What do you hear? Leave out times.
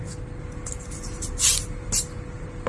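Rubber eraser scrubbing back and forth on paper in short repeated strokes.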